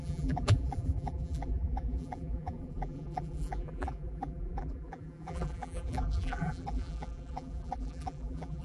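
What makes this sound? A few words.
car interior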